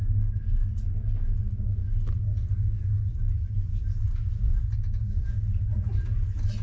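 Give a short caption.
Steady low rumble of a passenger train running, heard from inside the carriage, with a faint steady high tone above it.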